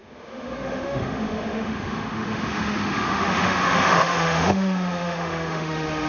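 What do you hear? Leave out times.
McLaren 720S twin-turbo V8 supercar driving at speed on a circuit.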